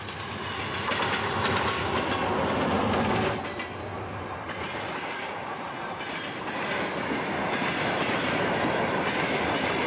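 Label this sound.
passenger train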